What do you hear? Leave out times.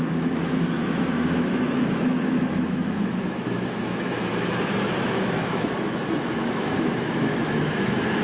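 Class 221 Super Voyager diesel-electric multiple unit departing and passing close by, its underfloor diesel engines running under power with the rumble of the passing carriages. The engine note shifts and swells a few times as the cars go by.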